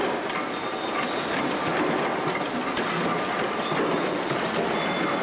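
Mechanical punch presses running in a metal-stamping shop: a dense, loud din with sharp metallic strikes at irregular intervals as the presses stamp parts.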